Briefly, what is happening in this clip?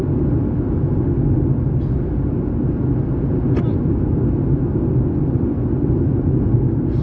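Steady low rumble of car road and engine noise, heard from inside the cabin.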